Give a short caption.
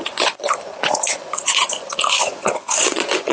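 Close-miked crunching and chewing of a crispy fried snack, with many small crackling bites.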